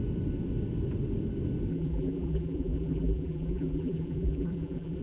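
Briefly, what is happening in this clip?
Cabin noise of a Boeing 737-700 in flight on descent: a steady deep rumble from its CFM56 engines and the airflow, heard from a window seat over the wing.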